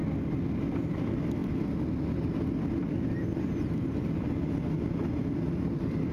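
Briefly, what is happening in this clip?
Steady cabin noise of a Boeing 737-800 climbing out after takeoff, heard from a seat over the wing: its CFM56-7B turbofans at climb power and the rush of air past the fuselage make a dense low rumble with a faint steady high whine.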